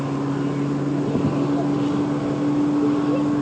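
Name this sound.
boat engine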